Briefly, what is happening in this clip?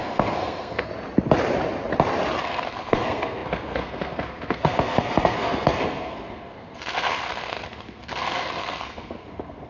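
Aerial fireworks display.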